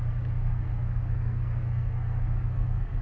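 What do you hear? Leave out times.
Steady low rumble of an idling vehicle engine, even throughout.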